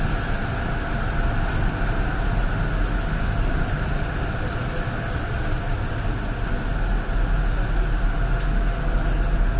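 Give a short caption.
Steady machinery drone of a pumped-storage hydroelectric power station, a strong low hum with several steady tones held over it, and a few faint ticks.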